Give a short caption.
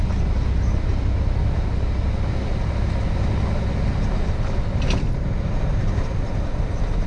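Semi truck's diesel engine and road noise heard from inside the cab while driving: a steady low rumble, with a few brief knocks.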